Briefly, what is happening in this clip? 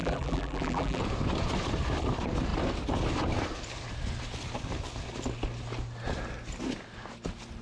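Mountain bike rolling down a rocky, leaf-covered trail: tyres running through dry leaves.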